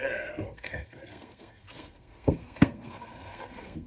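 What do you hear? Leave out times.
Irregular metallic clinks, knocks and rubbing as a replacement standing-pilot gas valve is handled and threaded onto the boiler's gas piping by gloved hands.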